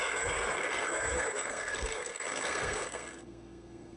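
Hand-cranked manual coffee grinder grinding roasted coffee beans, a steady grinding that stops abruptly about three and a half seconds in.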